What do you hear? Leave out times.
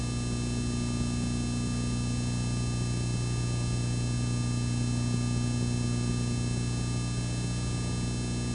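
Steady electrical hum, a low buzz with a few faint high whining tones above it, unchanging throughout.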